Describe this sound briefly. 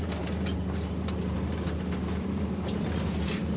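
Offroad tow truck's engine running at low speed, its note rising and falling as it crawls over rough rock, with scattered knocks from the tyres and chassis.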